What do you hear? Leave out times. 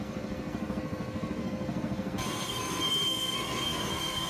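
CH-46E Sea Knight tandem-rotor helicopters in flight, heard from aboard: rotor and engine noise with a steady high turbine whine. The sound changes abruptly several times.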